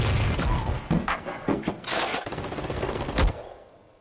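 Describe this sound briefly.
Battle gunfire: rapid automatic bursts mixed with single shots.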